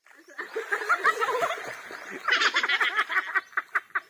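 Women laughing, after a brief silent gap at the very start. The laughter breaks into quick repeated bursts from about halfway through.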